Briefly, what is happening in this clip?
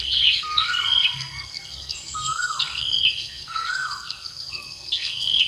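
Birds calling over a steady insect drone.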